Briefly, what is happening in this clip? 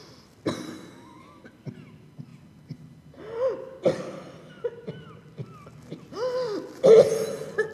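Actors coughing, wheezing and laughing in a string of short vocal bursts, some breathy and some with wavering pitch.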